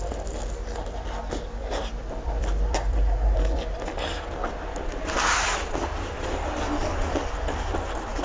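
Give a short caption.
Close-miked chewing of a big mouthful of lettuce-wrapped rice-noodle salad: a run of small wet clicks and crackles from the mouth.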